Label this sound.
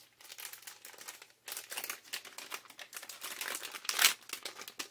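plastic packaging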